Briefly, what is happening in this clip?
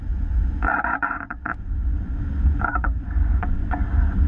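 Wind rushing and buffeting over the microphone of a camera mounted on a hang glider's wing in flight, with a flight variometer chirping in short high beeps, some rising in pitch, that come in irregular runs as the glider works the ridge lift.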